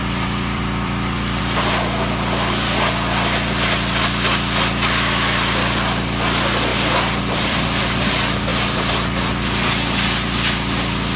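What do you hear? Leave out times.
Pressure washer's small engine running steadily.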